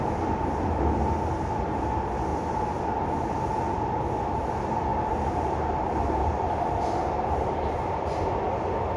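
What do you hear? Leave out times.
C151 metro train's traction motors whining as the train accelerates.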